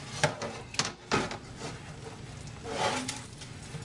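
A few sharp knocks and scrapes as hands and a stiff plastic sheet bump against a stainless steel sink while a wet clump of harvested algae is gathered up.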